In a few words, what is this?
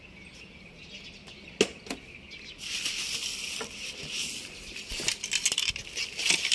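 bubble wrap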